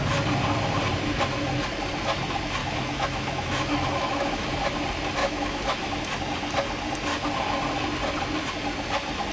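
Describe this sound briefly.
Prusa MK4 3D printer printing at speed: its stepper motors whir in shifting tones through the print head's quick back-and-forth moves, with frequent short ticks.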